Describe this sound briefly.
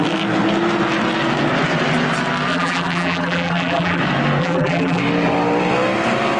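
A field of winged sprint cars racing, their V8 engines running hard at full throttle.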